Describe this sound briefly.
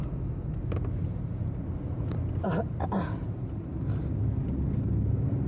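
Steady low rumble of street traffic or a running vehicle engine.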